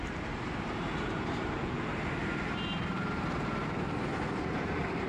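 Steady road traffic noise from passing cars, growing somewhat louder about halfway through as a vehicle comes closer.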